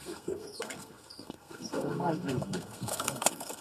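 Indistinct voices talking low, loudest in the second half, with a few short, faint high chirps in the first two seconds.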